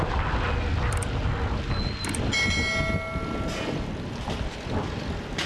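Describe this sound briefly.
Wind rushing over the camera microphone on a moving bicycle, with tyre and road noise.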